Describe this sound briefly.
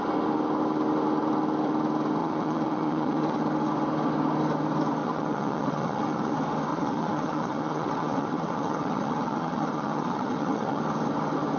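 Milling machine spindle running while an end mill cuts a shallow V groove into a square steel block held in the vise: a steady motor hum with cutting noise.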